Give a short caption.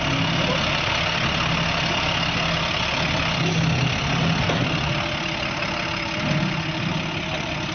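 International MaxxForce DT 7.6 L inline-six turbo diesel idling steadily, gradually growing quieter, with a few faint clicks.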